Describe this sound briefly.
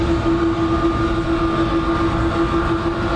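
Electric tram on the Ramleh line running with a steady whine over a rumble.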